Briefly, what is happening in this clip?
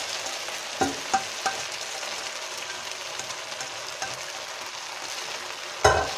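Boiled rice sizzling as it is tipped into hot butter and garlic in a cooking pot and stirred, a steady hiss that starts as the rice goes in. A few sharp knocks against the pot come through the sizzle.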